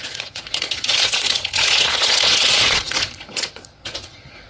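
A thin clear plastic bag crinkling as it is pulled open and off a doll. The crinkling is loudest about two seconds in and dies down to a few faint crackles after about three seconds.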